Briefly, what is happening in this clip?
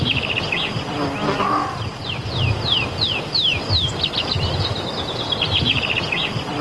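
Insects chirring.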